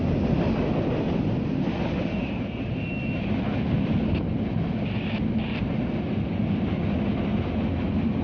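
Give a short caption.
Norfolk Southern / Conrail Shared Assets freight train of boxcars and covered hoppers rolling past close by.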